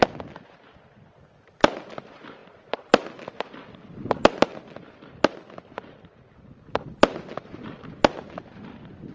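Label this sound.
fireworks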